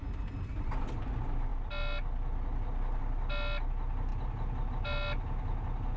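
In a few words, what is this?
truck engine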